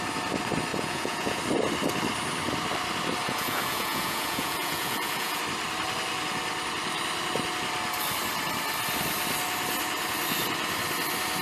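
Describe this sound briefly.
Ford 6.0L V8 turbo diesel engine running steadily at idle.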